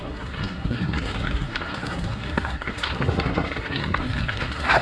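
Mountain bike descending a dirt trail: a continuous rough rolling noise of tyres over loose ground, broken by many small knocks and rattles from the bike.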